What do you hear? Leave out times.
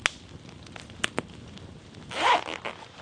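Freshly lit wood campfire of dry twigs and split pine crackling and popping, with irregular sharp snaps over a low hiss.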